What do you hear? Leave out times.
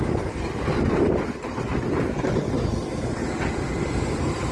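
Garbage truck running, with irregular metal clanks and knocks over the steady rumble.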